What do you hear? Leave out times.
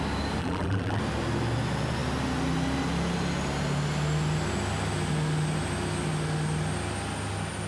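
L5P Duramax 6.6-litre V8 turbo-diesel running on an engine dynamometer as it is brought up in speed and load.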